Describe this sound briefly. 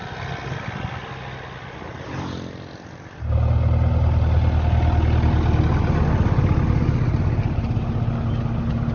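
JCB 3DX Eco backhoe loader's diesel engine running, idling and revving in turns.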